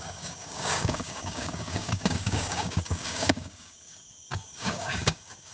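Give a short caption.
A camping sleeping mat being unrolled and laid out by hand: irregular rustling, scraping and handling noises following one another with short pauses.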